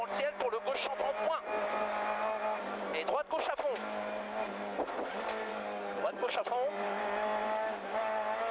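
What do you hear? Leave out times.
Renault Clio Ragnotti N3 rally car's engine heard from inside the cabin, driven flat out. The revs climb and drop again and again.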